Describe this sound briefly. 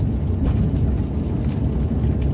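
Jet airliner's engines at takeoff thrust with the rumble of the wheels on the runway, heard from inside the cabin, growing steadily louder as the plane accelerates along its takeoff roll.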